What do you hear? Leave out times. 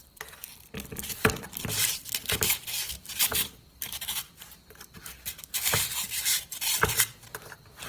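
Hand-sanding the metal back plate of a PA horn driver unit with a small piece of sandpaper: scratchy rubbing in runs of quick strokes, with short pauses between the runs.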